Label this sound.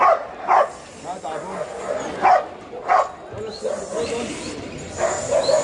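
dog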